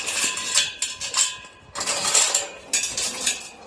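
Metal clattering and clanking from a steel pipe-panel livestock pen gate and its hanging chain being handled, with short ringing rattles in three bursts.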